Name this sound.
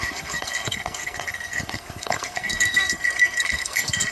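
dog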